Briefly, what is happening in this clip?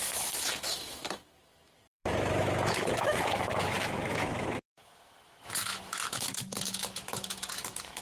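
Car tyre rolling over and crushing plastic toys one after another, including a liquid-filled bubble wand and a toy radio-control transmitter.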